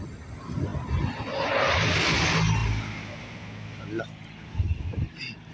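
A vehicle passing close by: a rushing noise that swells and fades over about two seconds. Under it is the low, steady running of the motorcycle being ridden.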